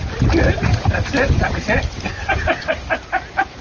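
Water sloshing as a puppy wades through shallow pool water. Then, past the middle, a quick run of about eight short, high-pitched vocal pulses.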